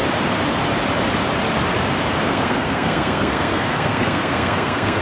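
Rocky mountain stream rushing over boulders: a steady, loud wash of white water.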